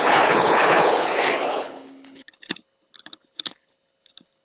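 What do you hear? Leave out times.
A few light scrapes and clicks of epoxy and charcoal powder being stirred with a screw, over a faint steady hum.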